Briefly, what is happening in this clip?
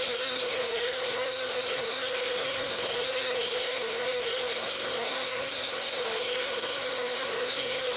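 A shop vacuum drawing dust through a surface grinder's extraction hood, running together with the Eagle Mk1 surface grinder as its wheel takes light passes over steel parallels. The sound is a steady whine with a constant hum-like tone over an even hiss, unchanging in level.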